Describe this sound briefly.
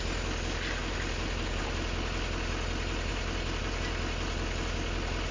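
Pressure washer running steadily, its wand spraying water against a pickup's underside and wheel, a constant engine-like drone with a hiss of spray.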